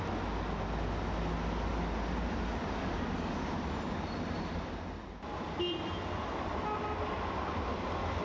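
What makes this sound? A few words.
street traffic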